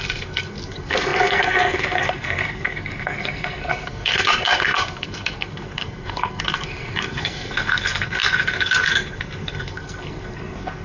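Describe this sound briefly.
Iced coffee being made in a glass jar.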